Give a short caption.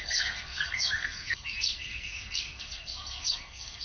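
Oriental white-eyes and sparrows calling together. Runs of rapid twittering chatter come and go.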